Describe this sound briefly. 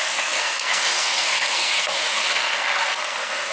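Beef and seaweed sizzling as they sauté in a stainless steel pot, stirred with a wooden spoon that knocks and scrapes against the pot.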